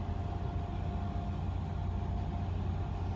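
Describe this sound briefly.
Transport for Wales Class 175 diesel multiple unit drawing slowly into the platform, its engines making a steady low rumble.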